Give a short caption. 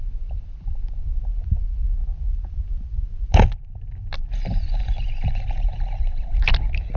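Underwater sound of a speargun firing.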